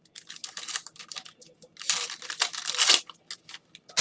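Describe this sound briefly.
Foil trading-card pack wrapper being torn open and crinkled by gloved hands.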